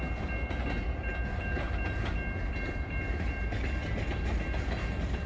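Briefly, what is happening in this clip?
Norfolk Southern freight train approaching and passing.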